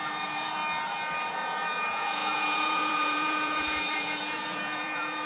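Handheld electric heat gun running: a steady fan-motor whine over a hiss of rushing air, cutting off abruptly shortly before the end.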